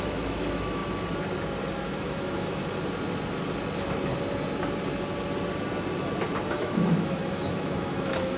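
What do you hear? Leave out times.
Diesel engines of a JCB 3DX backhoe loader and a tractor running steadily at low revs while the loader works.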